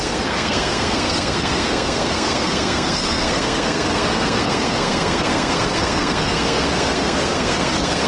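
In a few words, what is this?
bird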